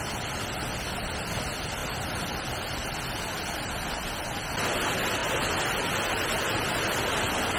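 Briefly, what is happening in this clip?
Full-flowing waterfall, a steady rush of falling water.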